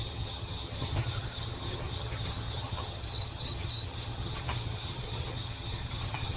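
Insects chirring steadily at a high pitch over a low rumble. Faint ticks come every second or two, and a brief three-note chirp sounds about three and a half seconds in.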